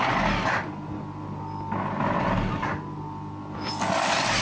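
Industrial sewing machine stitching a trim strip onto a knit hood in three short runs of about a second each, the motor stopping briefly between runs while the fabric is repositioned.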